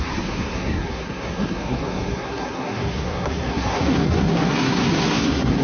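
Ocean waves breaking and washing up on a sandy beach, with wind buffeting the microphone; one wave surges loudest about three and a half seconds in.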